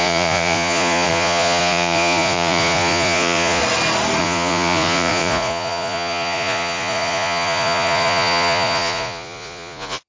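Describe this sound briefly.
Hart corded bagless upright vacuum cleaner running on carpet: a steady motor whine whose pitch wavers slightly.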